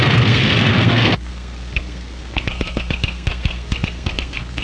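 Steam train running at speed, a loud steady rush of noise that cuts off abruptly just over a second in. Then a telegraph sounder clatters out Morse code in quick, irregular clicks.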